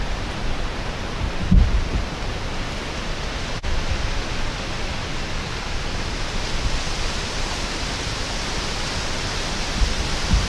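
Steady, even hiss of quiet woodland ambience picked up by a camera microphone, with one soft low thump about one and a half seconds in.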